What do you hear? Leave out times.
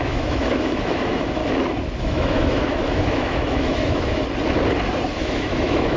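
Snowboard sliding and carving down hard-packed groomed snow: a continuous rough scraping of the board on the snow, with wind buffeting the microphone.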